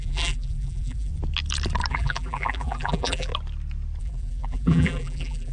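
Underwater sound through a camera housing: a steady low hum, a spell of crackling, bubbling clicks from water moving around the diver's hands, and a dull thump late on.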